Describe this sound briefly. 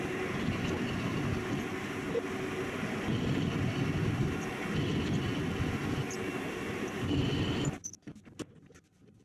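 A few knocks from a rubber mallet tapping the workpiece in the three-jaw chuck.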